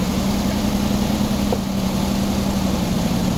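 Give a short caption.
Circular sawmill's engine running steadily.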